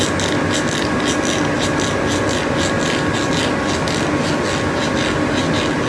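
Rhythmic scratchy rubbing in fast, even strokes, over a faint steady hum.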